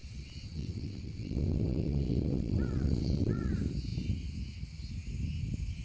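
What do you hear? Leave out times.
A bird calling repeatedly in short arching calls, often two or three in quick succession.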